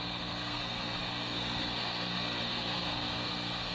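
Steady low hum with hiss on an old police radio dispatch recording, in a pause between transmissions.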